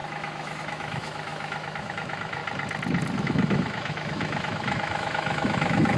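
Kubota compact tractor's diesel engine idling steadily. From about two and a half seconds in, louder uneven low rumbling is heard over it.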